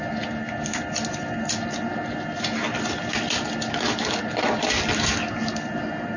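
Steady hum of a running Elegoo Mars 2 Pro resin printer, with a string of irregular light clicks and taps from about half a second in, densest and loudest around four and a half seconds in.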